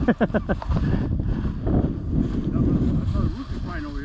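A man laughing in a quick run of short bursts, then wind buffeting the microphone with a low rumble.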